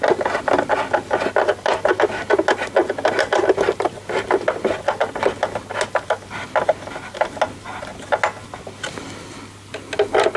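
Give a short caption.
Hand screwdriver driving screws back into the plastic base of a Hoover Senior 652a upright vacuum cleaner: a run of small, irregular clicks and scrapes.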